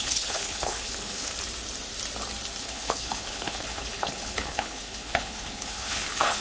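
Diced onion sizzling in hot oil in a frying pan. The sizzle starts as the first spoonful goes in, with scattered clicks of the spoon against the pan.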